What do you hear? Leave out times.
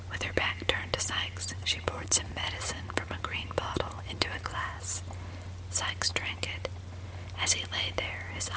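A person reading aloud in a whisper, in short phrases with brief pauses, over a steady low hum.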